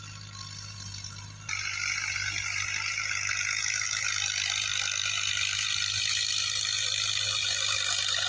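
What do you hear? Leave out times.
Tractor's diesel engine running under load while working a field, with the clatter of the implement.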